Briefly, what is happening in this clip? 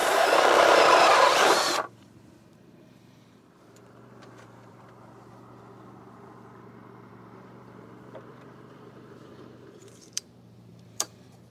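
Cordless drill with a step bit boring sensor holes through the car's rear bumper: two runs of high-speed whirring.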